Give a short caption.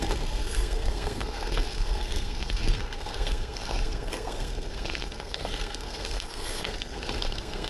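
Wind rushing and buffeting over a handlebar-mounted action camera's microphone, with the tyres of a gravel bike rolling on the road during a descent.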